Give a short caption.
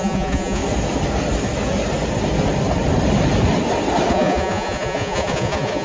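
Train running through a station.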